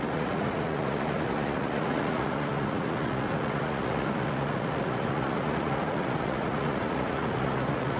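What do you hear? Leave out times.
Steady, even drone of an idling diesel locomotive, with no change in pitch or level.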